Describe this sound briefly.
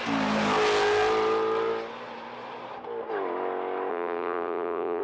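A manual sports car accelerating hard from a standstill.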